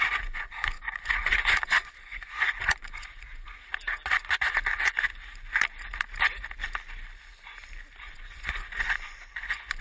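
Handling noise from a GoPro camera on a stick held in a running dog's mouth: irregular scraping, knocking and rubbing against the camera, over a steady low rumble.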